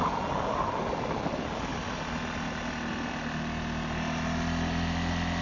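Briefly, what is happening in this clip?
CFMOTO CFORCE 600 ATV's single-cylinder, liquid-cooled engine running steadily under way on a paved road.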